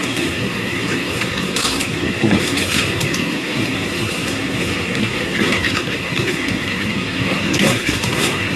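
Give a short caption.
Stockpot of pork bones and water heating toward a simmer, with irregular small pops and ticks of bubbles over a steady faint hum.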